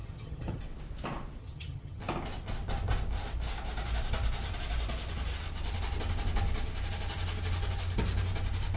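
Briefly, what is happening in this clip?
A paintbrush scrubbing oil paint onto a stretched canvas in quick, short back-and-forth strokes, in runs with short pauses between them, over a low steady hum.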